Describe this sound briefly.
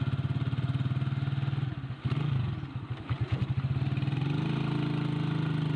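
Motorcycle engine of a tricycle (motorcycle with sidecar) running under way, heard from inside the sidecar. The engine note rises and falls as it speeds up and slows down. At a few moments it drops to a slow, even pulsing beat.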